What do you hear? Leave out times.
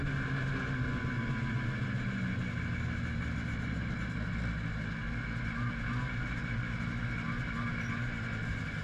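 A 1980 Arctic Cat Panther 440 snowmobile's fan-cooled two-stroke engine under throttle.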